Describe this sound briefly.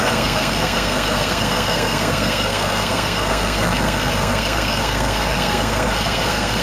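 Motorcycle engine running at highway cruising speed, heard from a moving bike, mixed with wind rush; the sound holds steady.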